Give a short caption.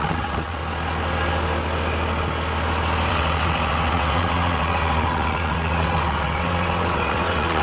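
2001 Dodge Ram 2500 pickup's engine idling steadily, with a couple of brief clicks late on.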